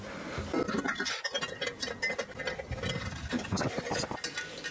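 Light, irregular metallic clicks and clinks of exhaust header bolts and beveled washers being handled and started by hand against the header flange, with two slightly louder knocks, one a little under a second in and one near four seconds.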